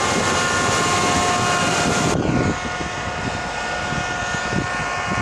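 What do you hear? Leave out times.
Case IH Magnum 260 tractor's six-cylinder diesel engine running steadily under load while pulling a seed drill through the soil, with a steady whine over the engine note.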